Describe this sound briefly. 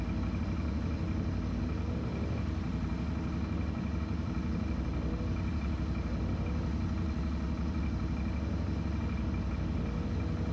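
ATV engine idling steadily at close range, with another ATV's engine faintly revving up and down a few times in the mud hole.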